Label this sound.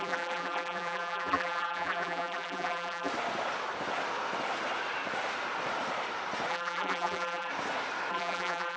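freight train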